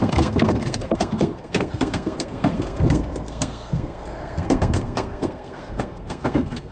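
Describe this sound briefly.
Rapid, irregular knocks and clatter over a steady low rumble of wind and water.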